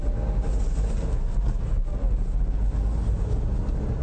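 Honda S660's small turbocharged three-cylinder engine, fitted with an HKS aftermarket exhaust, running steadily under way, together with road noise: a constant deep rumble with a faint engine hum above it.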